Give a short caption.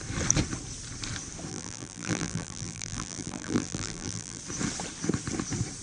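Footsteps splashing and crunching through a shallow, stony stream, an irregular run of steps in the water.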